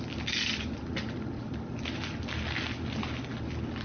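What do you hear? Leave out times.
Plastic courier packet being cut and worked open with a utility knife: crinkling and crackling of the plastic.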